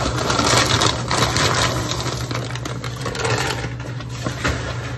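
Frozen peas poured from a plastic bag into a pot: a dense, rapid pattering of small hard peas with the bag rustling, thinning out after about two seconds.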